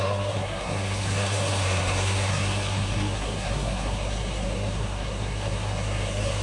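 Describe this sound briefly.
Diesel engines of a JCB 3DX backhoe loader and a tractor running steadily with a deep drone.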